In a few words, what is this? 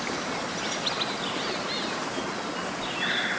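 waterfall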